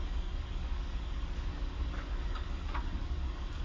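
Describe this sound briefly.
Steady low machine hum, with a few light clicks.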